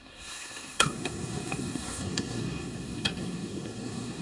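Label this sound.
gas stove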